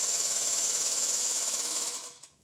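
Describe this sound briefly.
Portable electric bag-closing sewing machine running as it stitches a woven polypropylene sack shut.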